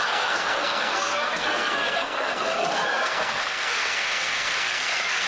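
Studio audience laughing and applauding after a punchline: a loud, steady wash of clapping with laughs mixed in.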